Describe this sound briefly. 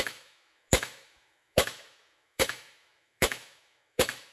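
SMG .22 fully automatic air rifle firing pellets.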